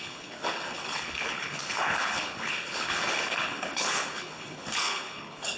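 Footsteps on a debris-strewn floor, about one step a second, with a sharp snap about four and a half seconds in, the loudest sound.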